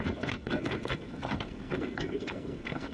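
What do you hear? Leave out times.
Kitchen knife chopping orange bell pepper on a wooden cutting board.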